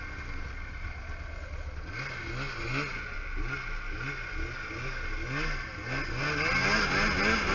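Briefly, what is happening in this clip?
Arctic Cat snowmobile's two-stroke engine running on the trail.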